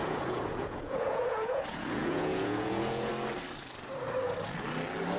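A motor vehicle's engine revving hard, its pitch swinging up and down several times over a rushing noise.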